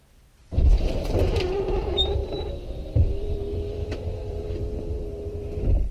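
Third-generation Toyota 4Runner's electric rear tailgate window rolling down, its motor starting suddenly and running with a steady hum for about five seconds before stopping, with one knock about halfway.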